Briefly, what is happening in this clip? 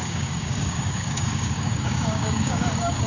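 Diesel engine of a heavily loaded lorry running steadily at low revs as it crawls through soft, rutted sandy ground.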